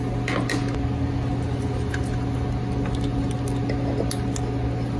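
Hands handling a plastic headlight bulb connector and housing, with a few light clicks over a steady low room hum.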